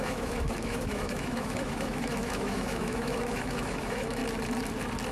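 A honey bee colony inside a hive humming steadily, with a fast, irregular patter of light tapping from bees. A soft low knock about half a second in.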